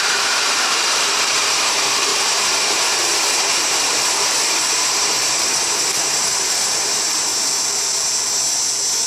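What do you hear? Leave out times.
ALZRC Devil 420 Fast electric RC helicopter spinning down after being stopped.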